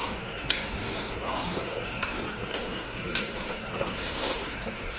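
Close-up eating sounds: wet chewing and lip smacks with scattered sharp clicks, and soft squelching of fingers mixing rice with fish curry on a steel plate.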